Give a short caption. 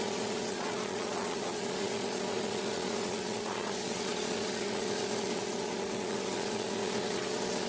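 Pressure washer running steadily: a constant motor and pump hum under the hiss of the water spray.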